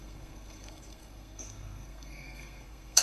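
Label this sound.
spoon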